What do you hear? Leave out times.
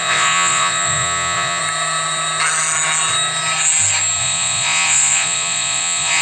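Screw-Saver screwdriver grinder running: its motor whines steadily while a carbide burr grinds a slotted screwdriver's steel blade down to width.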